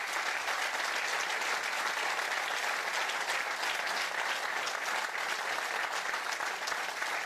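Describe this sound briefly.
Theatre audience and cast applauding.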